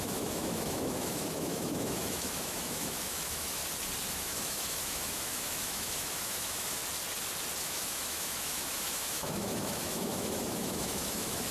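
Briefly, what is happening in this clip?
Steady rain falling, with three rolls of thunder.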